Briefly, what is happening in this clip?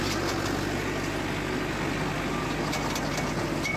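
Tractor engine running steadily.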